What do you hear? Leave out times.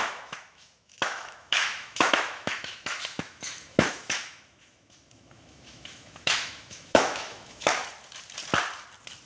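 Bamboo burning, its stems giving off sharp pops and cracks over a low crackle of flames.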